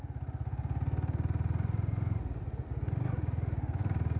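Yamaha R15 V3's single-cylinder engine and exhaust running at low road speed, a steady fast pulsing note with a brief drop in level a little past halfway.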